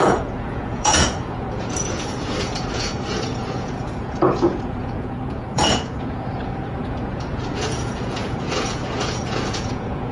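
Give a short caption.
A few sharp taps and clicks of cats' paws striking a wooden tabletop as they bat at each other, over faint room hiss.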